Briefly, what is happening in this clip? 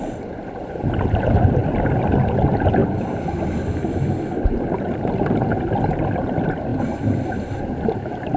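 Underwater sound of scuba divers breathing through their regulators.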